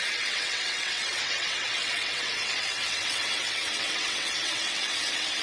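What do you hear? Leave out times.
Band sawmill at work, its vertical band blade ripping lengthwise through a large log.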